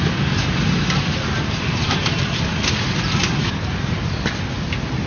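Outdoor street ambience: a steady low rumble of passing traffic, with scattered clicks and knocks.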